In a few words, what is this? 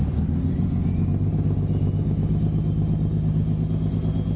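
car engine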